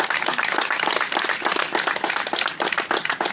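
Small outdoor crowd applauding, a dense patter of individual hand claps.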